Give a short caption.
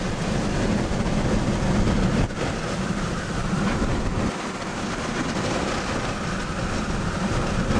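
Loud, continuous roar of tornado wind and driving rain around the storm-chase vehicle, with the funnel passing within a couple hundred yards.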